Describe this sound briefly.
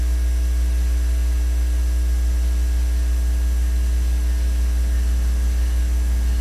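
Steady electrical mains hum, a low buzz with a ladder of even overtones, picked up on the rail camera's audio feed.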